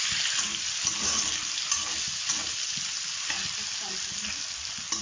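Chopped onions sizzling in hot oil in a metal kadai while a metal spatula stirs them, with a sharp clack of the spatula on the pan near the end.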